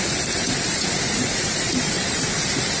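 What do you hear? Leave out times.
A steady, even rushing noise, with a few faint clicks as a knife cuts into pieces of grilled meat held in the hand.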